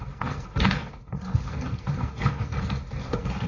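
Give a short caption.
Screwdriver driving a screw to fix a plastic castor wheel onto a plastic vacuum drum.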